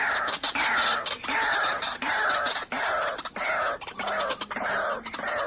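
White-breasted waterhen calling, played as a trapping lure: a harsh croak that falls in pitch, repeated evenly about one and a half to two times a second, with short sharp clicks among the notes.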